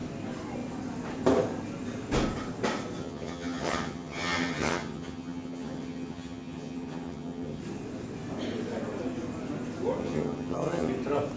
drago restaurant in der zornigen ameise, zornige ameise 3, 45134 essen